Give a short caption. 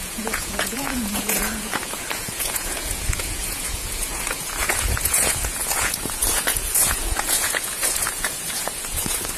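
Steady rain falling, with many individual drops ticking close by over an even hiss.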